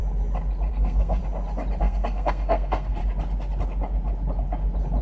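A coin scraping the coating off a lottery scratch-off ticket in quick, repeated short strokes.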